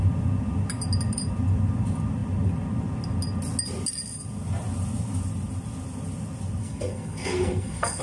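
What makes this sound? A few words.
dishes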